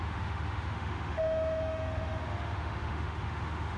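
A JR Kyushu KiHa 200 diesel railcar standing with its engine idling, a steady low rumble that cuts in after a moment of silence. About a second in, a single clear tone sounds and fades away over under two seconds.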